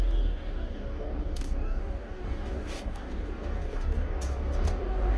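Scattered light clicks and taps of hands and a small electric screwdriver working at a laptop's keyboard, over a steady low rumble.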